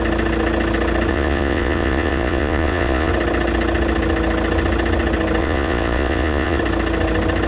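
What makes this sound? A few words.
car engine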